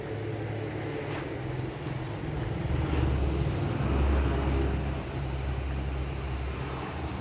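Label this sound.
vehicle engine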